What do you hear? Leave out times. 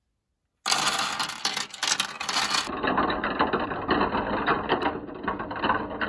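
Plastic balls rolling and clattering down a Kumikumi Slope plastic marble run, rattling along the chutes and spinning round the funnels with many quick clicks as they knock against the track and each other.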